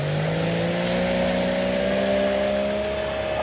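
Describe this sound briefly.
Off-road 4x4's engine pulling under load.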